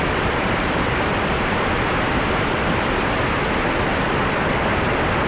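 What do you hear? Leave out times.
Steady rush of wind and propeller wash over the onboard camera's microphone on an electric RC aerobatic airplane in flight, with a faint steady hum beneath.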